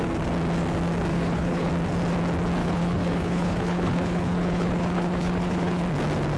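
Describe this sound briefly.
Z200S sport bike's engine, fitted with a dual-outlet Akrapovic muffler and 51 mm stainless elbow, running hard at high revs on a full-throttle top-speed run, under a steady wind rush.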